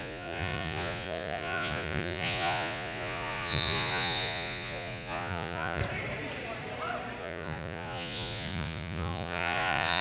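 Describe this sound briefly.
Voices of players and spectators talking and calling out in a large, echoing gym, over knocks of a ball bouncing on the court.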